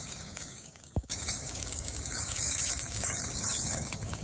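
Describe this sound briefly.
A piece of meat sizzling in a frying pan over a crackling wood campfire, a steady hiss with occasional sharp pops.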